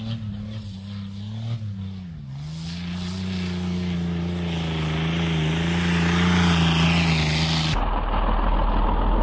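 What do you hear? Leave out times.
Holden VX Commodore's turbocharged 3.8-litre V6, running a Holset H1C turbo at about 5 psi, driven hard on a dirt track.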